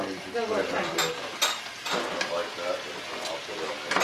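Food sizzling while it is stir-fried in a pan, with a few sharp clicks of a utensil.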